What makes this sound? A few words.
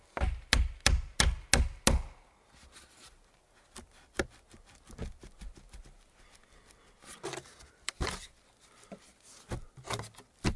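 hammer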